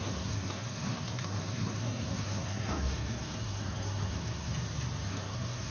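BM600 single-shaft shredder running steadily as its rotor grinds plastic bags and film: a steady low drone with a noisy grinding hiss over it.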